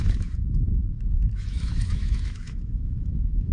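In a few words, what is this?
fishing reel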